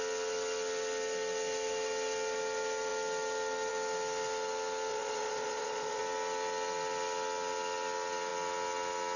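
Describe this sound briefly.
Terminator Zoom CNC stone router running a diamond profiling tool along a stone countertop edge under water spray: a steady, loud whine of several held tones over a hiss.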